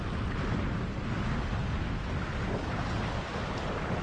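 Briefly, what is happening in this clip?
Ocean swell surging and washing over a rock ledge, with wind buffeting the microphone as a low rumble.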